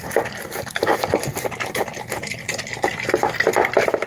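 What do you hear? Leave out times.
A dog eating soft, wet food from a bowl: chewing, smacking and licking in bursts.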